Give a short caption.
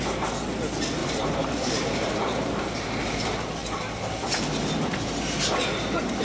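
Detachable high-speed quad chairlift terminal running: a steady machinery hum with clattering and sharp clicks as chairs roll slowly through the station.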